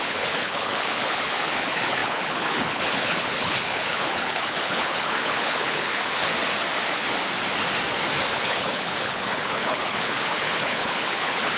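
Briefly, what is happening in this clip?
Small ocean waves breaking and washing up a sandy beach, a steady rush of surf.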